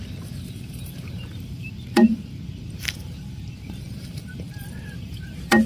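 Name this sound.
knock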